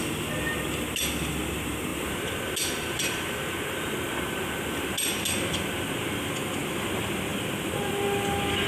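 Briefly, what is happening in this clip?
Steel hand tools clinking against a steel truck wheel hub while its broken studs are worked out: about six sharp metallic clinks, scattered and irregular, over a steady low hum.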